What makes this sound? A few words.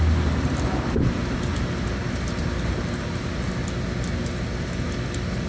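knock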